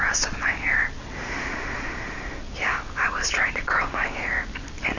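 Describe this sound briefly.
Whispered speech: a woman whispering at length.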